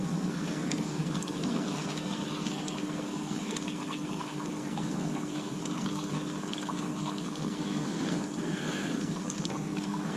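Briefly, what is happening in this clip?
River water running and trickling steadily around a canoe, with a faint steady low hum underneath.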